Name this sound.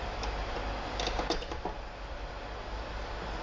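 cable plugs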